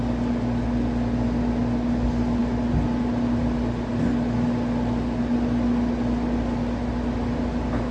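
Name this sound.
mechanical hum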